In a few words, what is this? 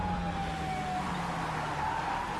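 siren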